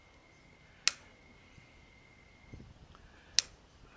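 Hoof nippers snipping through a Texas Longhorn cow's hoof wall as the toe is trimmed: two sharp snaps about two and a half seconds apart.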